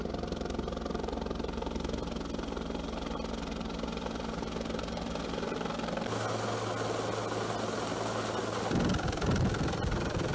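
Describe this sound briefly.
Firefighting helicopter with a water bucket slung beneath it flying overhead.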